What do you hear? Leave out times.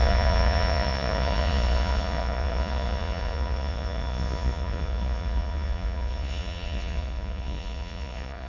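Norfolk Southern freight train passing.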